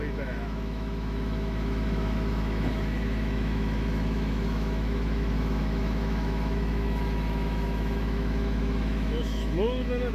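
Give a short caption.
Compact tractor's engine running at a steady speed while the tractor drives over a dirt driveway, heard close up from the operator's seat.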